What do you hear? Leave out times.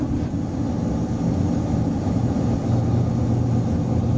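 Diesel locomotive engine running steadily as the locomotive moves slowly along the track, with a low, even hum and rail noise underneath.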